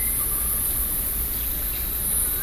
哭泣湖自然生態園區, Mudan Township - Birds and Traffic sound
Beside the road, The sound of Birds, Mountain road, Traffic sound
Mudan Township, 199縣道, 2 April 2018